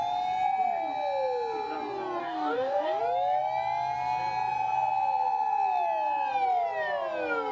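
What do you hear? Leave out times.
Sirens of several Japanese fire engines driving past at once.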